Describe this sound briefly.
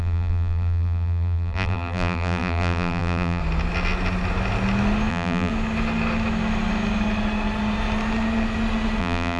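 Yamaha Apex four-stroke snowmobile engine.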